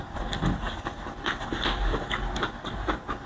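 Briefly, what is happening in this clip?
Close-up eating sounds: a steady stream of small wet clicks, crunches and lip smacks as boiled vegetable stems and leaves are chewed and handled.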